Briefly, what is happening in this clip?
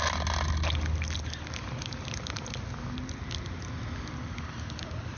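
Toy Lightning McQueen car with paddle wheels churning through pool water, its wheels splashing.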